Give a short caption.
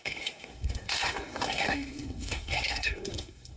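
Kitchen clatter: metal utensils scraping and clinking against cookware in a run of short, sharp scrapes and knocks.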